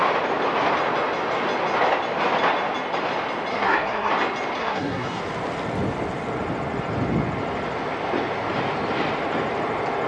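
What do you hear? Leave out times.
Freight cars rolling past at close range: a steady rumble with quick clatter of wheels over rail joints, the train running out to its caboose.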